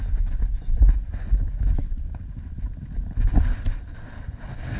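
Wind rumbling on the microphone, with a few scattered knocks and clicks from the rod, reel and kayak while a hooked fish is reeled in.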